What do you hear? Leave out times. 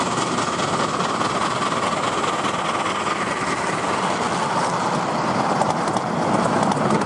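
Miniature 4-8-4 steam locomotive approaching under steam, its rhythmic exhaust beats and the run of wheels on the rails growing steadily louder.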